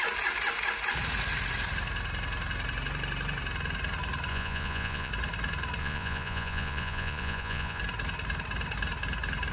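A Polaris Sportsman 800 EFI ATV's twin-cylinder engine is started. The starter cranks for about a second, then the engine catches and settles into a steady idle. It runs on a freshly replaced fuel filter, with fuel pressure coming up to the specified 39 psi.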